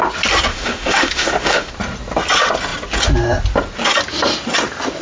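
A hand plane shaving a wooden hoe handle: short, uneven scraping strokes of the blade along the wood, about two or three a second, with a couple of dull low knocks.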